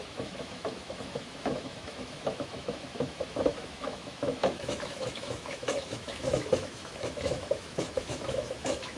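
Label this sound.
pouring water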